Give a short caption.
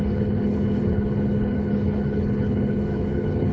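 Boeing 737 MAX 8 taxiing, heard inside the cabin: a steady low drone of its CFM LEAP-1B engines at taxi power.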